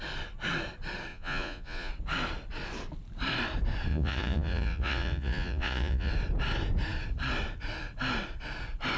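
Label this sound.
breathing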